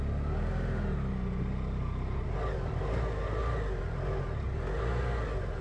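Engine running steadily with a low drone, its pitch rising and falling a little as the revs change.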